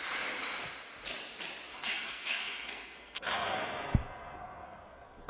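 Airsoft gunfire echoing in a large room: about nine sharp cracks at two to three a second. After a lull with one low thump, a quick burst of rapid shots comes near the end.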